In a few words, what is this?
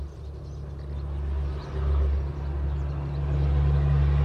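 engine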